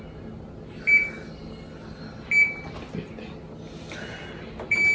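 Control-panel beeps from a Panasonic NA-S96FG1 front-loading washer-dryer as its buttons are pressed. There are three short high beeps about a second and a half apart, then a longer beep about four and a half seconds in.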